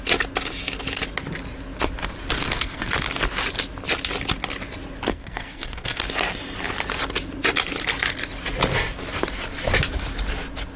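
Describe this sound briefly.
Trading cards and their plastic and foil packaging being handled: quiet scattered crinkling and clicking.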